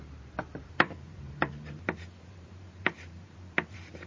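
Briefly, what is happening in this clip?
A kitchen knife cutting ham into thin strips on a wooden cutting board: about nine separate sharp knocks of the blade on the board, at an uneven pace.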